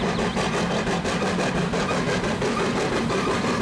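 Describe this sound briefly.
Steam locomotive working under load as it pulls a train of coaches, its exhaust beating in a rapid, even chuff over the steady running noise.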